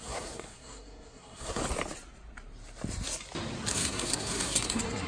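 Rustling and bumping of a folding camping chair in its nylon carry bag as it is handled on a car seat, with a few sharper knocks. From about three and a half seconds in, a steadier wash of background noise takes over.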